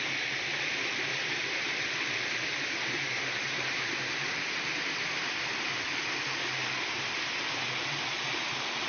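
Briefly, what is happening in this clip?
Small waterfall of spring water cascading down a sandstone bluff into a pool.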